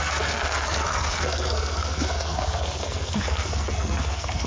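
Shallow mountain-spring stream trickling over stones, with small splashes from hands dipping in the water.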